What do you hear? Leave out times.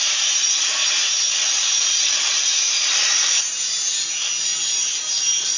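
A 4.5-inch Milwaukee angle grinder grinding metal steadily for a spark test.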